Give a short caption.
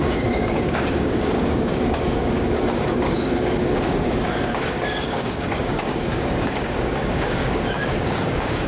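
Passenger train of diesel locomotives and heritage coaches rolling past at close range, a steady rumble of running gear with wheels clicking over rail joints.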